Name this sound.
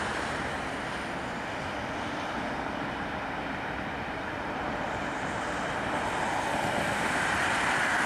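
traffic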